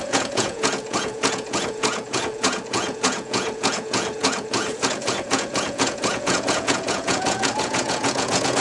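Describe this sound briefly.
Brother computerized embroidery machine: a spell of clicks and short mechanical whirs.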